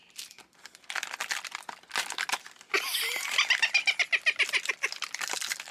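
Cardboard doors of a chocolate advent calendar being torn open, with paper tearing and crinkling. About two and a half seconds in, a rapid run of high chirps lasting about three seconds rises over the tearing.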